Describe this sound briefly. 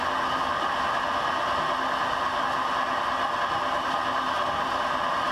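Electric locomotive's DC traction motor, gearing and wheelset running at about 129 km/h, heard from beside the bogie: a loud, steady rolling roar of steel wheels on rail with a steady hum beneath. The traction current has fallen nearly to zero, so the motor is running almost unloaded.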